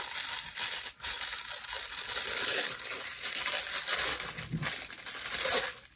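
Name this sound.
plastic bag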